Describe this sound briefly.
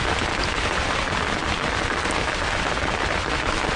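Steady rain falling on wet pavement and foliage, with many individual drops ticking sharply close by.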